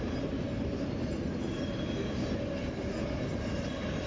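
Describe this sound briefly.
Double-stack intermodal freight train rolling past at close range: a steady, loud rumble of steel wheels on rail, with short high-pitched wheel squeals coming again and again.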